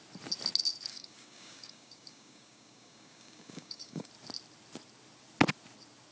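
A kitten moving about under a knitted blanket: soft fabric rustling and scattered light clicks, with brief faint high squeaks. One sharp click stands out near five and a half seconds in.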